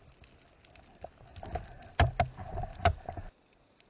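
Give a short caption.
Underwater sound of a band-powered speargun firing.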